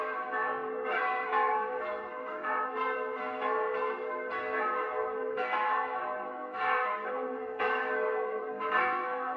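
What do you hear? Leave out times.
Högsäter church's bells swinging and ringing together.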